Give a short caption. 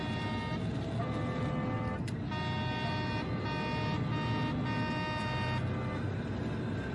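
Truck air horn blasting a chord of several tones in a series of long honks with short breaks, over the steady road and wind rumble of a moving truck.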